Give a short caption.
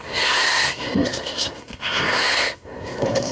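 Handling noise from working with a paint tin: about five short rustling bursts.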